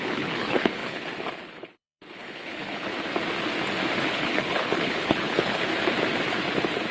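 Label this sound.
rain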